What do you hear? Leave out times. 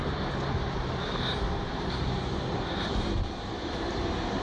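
Steady road-traffic noise from a jam of stationary trolleybuses and cars, with a continuous low rumble.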